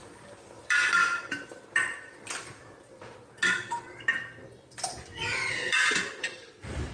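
Metal half-cup measuring cup clinking and scraping against a glass jar and the rim of a pot as broth is scooped and poured in, with sharp clinks about once a second.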